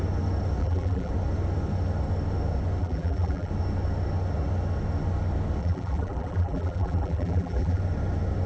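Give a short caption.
Steady low drone of a ship's engine running.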